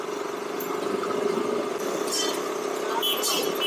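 Single-cylinder KTM motorcycle engine running steadily at low road speed, heard from the rider's seat over wind and road noise.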